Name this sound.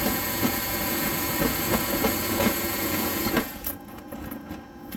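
power drill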